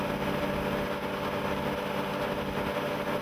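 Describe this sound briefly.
MerCruiser 7.4-litre V8 inboard engine of a 28-foot cabin cruiser running steadily under way, heard from the shore as the boat passes.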